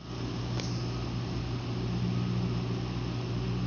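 A steady low machine hum over an even hiss, with one faint click about a second in.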